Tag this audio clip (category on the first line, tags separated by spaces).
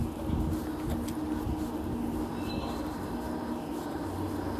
Sound effects > Vehicles
city Tampere traffic tram